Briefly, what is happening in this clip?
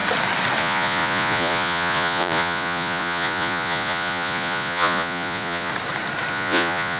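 Model freight train rolling past on the layout's track: steady running noise of the wheels on the rails.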